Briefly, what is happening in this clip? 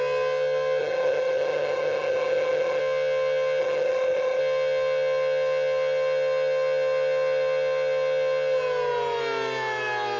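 Simulated Elektror L138 electromechanical siren with its high-tone and low-tone units sounding together.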